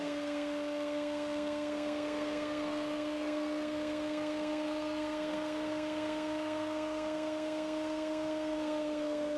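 Bedini-Cole window motor running at speed off its battery: a steady, turbine-like whine over a hiss, its pitch sagging slightly near the end.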